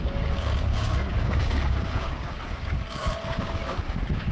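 Wind buffeting the microphone, with water sloshing against the boat's hull.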